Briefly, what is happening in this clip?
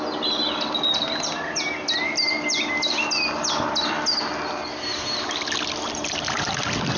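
A small bird singing a quick run of short, falling notes over faint water sounds, as a landing net holding a bream is lowered into the lake to let the fish swim out.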